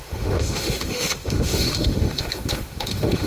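Hands handling a hard plastic battery box on a kayak, making a string of irregular clicks and knocks with rustling in between.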